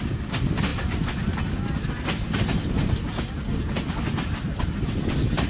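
Passenger train running along the track, heard from inside a carriage: a steady low rumble with frequent sharp clicks of the wheels over the rails.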